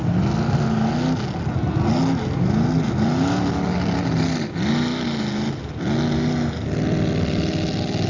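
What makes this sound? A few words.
truck engine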